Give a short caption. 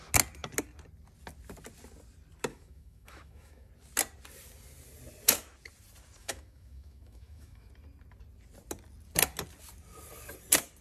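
Metal clicks and knocks from the black steel frame of a portable height-adjustable folding table as its legs are unfolded, extended and latched into place. The knocks come irregularly, some twenty in all, over a low steady hum.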